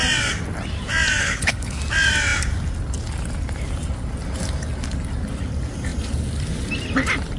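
A crow cawing three times in quick succession, about once a second, then a fainter call near the end, over a steady low background rumble.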